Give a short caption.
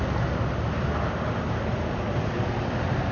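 Scania dump truck with a loaded tipper trailer driving past, its diesel engine running under the hiss of tyres on wet asphalt.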